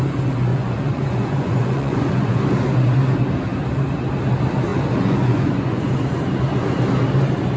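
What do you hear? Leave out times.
New York City subway train pulling out of an underground station, with a steady low hum over a rumbling rattle.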